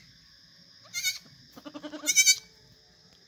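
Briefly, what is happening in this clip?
Goat bleating repeatedly.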